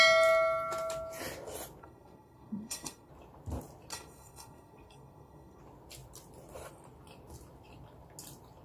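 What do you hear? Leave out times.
Close-up eating sounds: chewing and lip smacks as garlic fried rice and boiled okra are eaten by hand, with small clicks of fingers on aluminium foil. A single bell-like ding.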